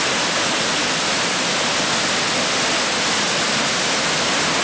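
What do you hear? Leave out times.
Spring-fed mountain river rushing down mossy rock cascades and rapids: a loud, steady rush of white water with no break.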